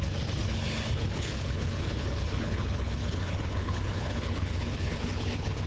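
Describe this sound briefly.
A long freight train rolling past at steady speed.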